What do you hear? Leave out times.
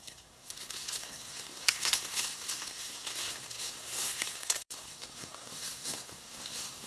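Boots crunching through dry leaf litter and brushing through undergrowth, with crackling of twigs and leaves.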